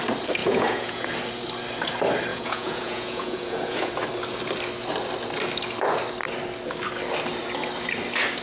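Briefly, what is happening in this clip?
HHO electrolysis cell fizzing and hissing steadily, the hiss coming from a small gasket leak on the cell. A few sharp clicks and knocks sound over it.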